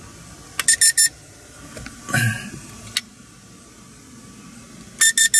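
Handheld infrared thermometer gun beeping as its trigger is pulled to take a reading. There is a quick run of three short, high beeps about a second in, and another run of three near the end.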